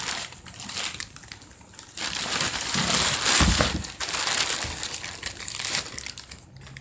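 Plastic courier mailer bag crinkling and rustling as hands handle it and open it with a utility knife, louder through the middle, with one dull knock a little past halfway.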